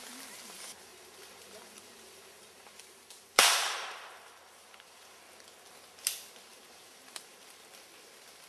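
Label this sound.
gunshot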